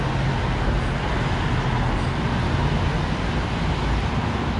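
Steady street traffic noise, with a vehicle's low engine hum that dies away about three and a half seconds in.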